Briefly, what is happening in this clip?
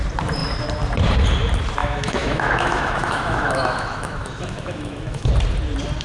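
Table tennis balls clicking off bats and tables, with several tables in play at once in a large hall, among people's voices.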